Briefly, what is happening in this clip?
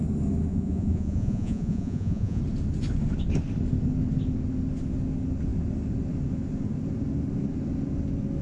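Heard from inside the cabin of a 2019 MAN 18.310 city bus running on compressed natural gas, with a Voith automatic gearbox.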